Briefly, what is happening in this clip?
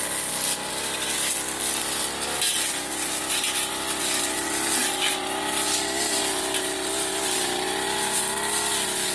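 Backpack brush cutter's petrol engine running at working speed, its pitch wavering up and down as the spinning blade meets grass and weeds. Short crackles sound each time the blade snaps through stems.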